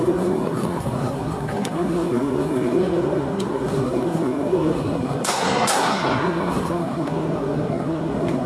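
Steady workshop background noise with a steady hum, broken about five seconds in by two sharp knocks half a second apart.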